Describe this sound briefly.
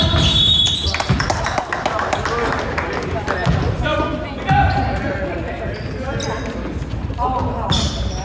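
Basketball being dribbled on a hardwood gym floor during play, with players' voices calling out across the court.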